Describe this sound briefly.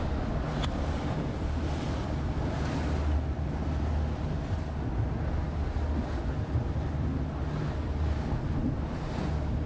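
Boat engine droning steadily under way while trolling, with the stern wake rushing and wind buffeting the microphone.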